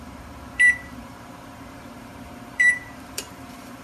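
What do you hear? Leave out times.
KitchenAid Superba oven's touch control panel beeping as its keypads are pressed to set the timer: four short single-pitch beeps, irregularly spaced, with a faint click after the last.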